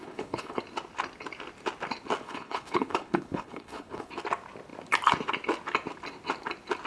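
Close-miked chewing of a mouthful of deep dish pizza: a steady run of small wet clicks and crunches, with louder crunching about five seconds in.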